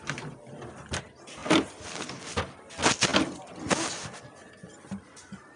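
Drawers of a chest of drawers being pulled open and pushed shut: a string of sharp knocks and thuds, the loudest about one and a half seconds in.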